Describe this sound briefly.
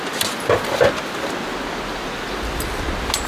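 Camping gear being handled and loaded into a car's boot.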